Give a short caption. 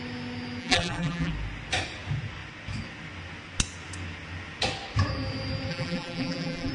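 CLF-300 servo-hydraulic injection molding machine running: a steady hum that shifts in pitch a couple of times, broken by about five sharp clunks of the moving machine parts.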